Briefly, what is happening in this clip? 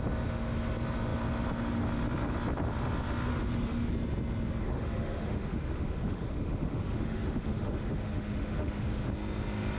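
A car driving along a road: the engine note slowly falls and rises with speed, over a steady rush of tyre and road noise.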